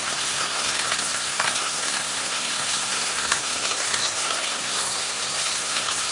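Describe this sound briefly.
Heavy rain falling steadily: a dense, even hiss with scattered sharp drop taps.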